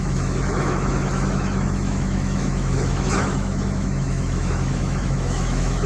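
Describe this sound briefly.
Backhoe loader's diesel engine running steadily while it knocks down sheet-metal stalls, with a few clanks of metal and debris.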